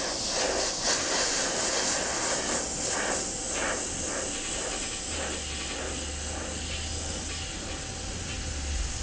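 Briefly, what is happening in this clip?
Gravity-feed airbrush spraying paint in a steady hiss.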